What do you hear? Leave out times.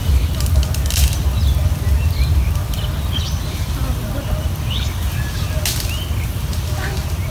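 Outdoor ambience: a low rumble, scattered faint bird chirps, and a few sharp clicks.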